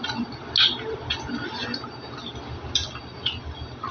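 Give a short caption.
Eating by hand: irregular small clicks and taps of fingers and food against a plate, with quiet chewing.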